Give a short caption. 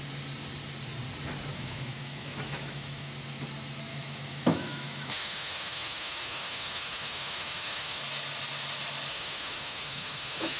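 Mori Seiki MT2000a1SZ CNC lathe running with a steady low hum and faint ticks.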